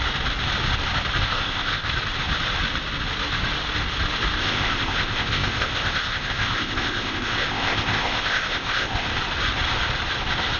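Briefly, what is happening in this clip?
Steady rush of wind buffeting the microphone on a motorcycle at motorway speed, with the bike's engine droning faintly and evenly underneath.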